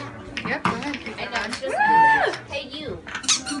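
A single high-pitched squeal from a voice about two seconds in, lasting about half a second, rising and falling at the ends, over faint room chatter and small clicks.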